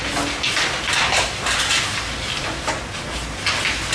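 Pencil drawing on paper: a run of light, scratchy strokes as a line is sketched.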